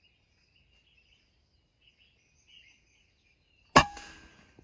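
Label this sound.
air rifle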